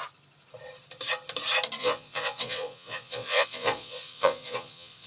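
Minced garlic sizzling in foaming butter in a nonstick frying pan while a slotted spatula stirs it, scraping and tapping irregularly against the pan from about half a second in.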